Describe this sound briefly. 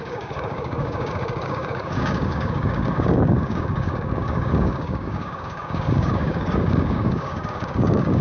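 Engine of a moving vehicle running steadily, with wind rumbling on the microphone in gusts.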